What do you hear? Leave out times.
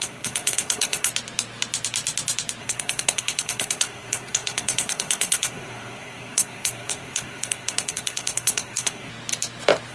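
Knapping a small stone biface.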